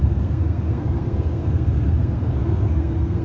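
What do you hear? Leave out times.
Mercedes-Benz coach heard from inside its passenger cabin: a steady low engine and road rumble, with a faint hum that shifts a little in pitch now and then.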